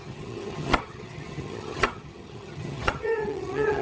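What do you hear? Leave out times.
Chef's knife chopping an onion on a plastic cutting board.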